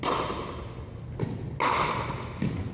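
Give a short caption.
Pickleball paddles striking a hollow plastic ball and the ball bouncing on the hardwood floor during a rally: about seven sharp pops at uneven intervals, each ringing out in the echo of a large gym.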